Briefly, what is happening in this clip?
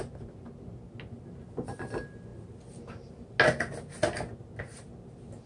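Light clicks and taps of a plastic measuring spoon against glass jars as dried thyme is shaken out and tipped into a small glass jar.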